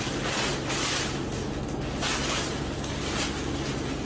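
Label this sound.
plastic bag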